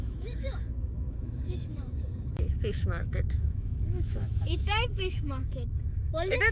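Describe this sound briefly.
Steady low rumble of a moving car heard from inside the cabin: road and engine noise while driving.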